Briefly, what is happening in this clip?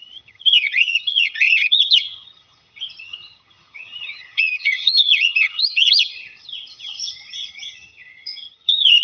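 Oriental magpie-robin singing.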